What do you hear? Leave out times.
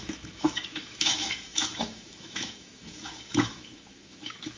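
Gunge-covered sneakers squelching as they are pressed and worked in thick slime: irregular wet squishes and sticky clicks.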